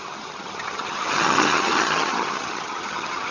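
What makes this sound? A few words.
ocean waves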